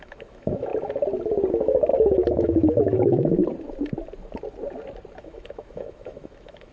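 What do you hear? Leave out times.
Underwater sound as picked up by an action camera in its waterproof housing: a muffled, hollow water noise with many faint scattered clicks.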